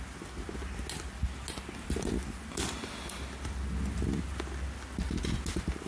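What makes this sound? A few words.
clicks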